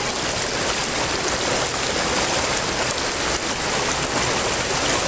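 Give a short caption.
River water rushing through shallow rapids and around tree roots.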